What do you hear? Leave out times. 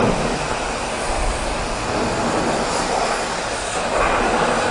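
High-pressure spray wand at a self-serve car wash blasting water onto a motorcycle. It makes a loud, continuous hiss and spatter that swells and eases as the spray moves over different parts of the bike.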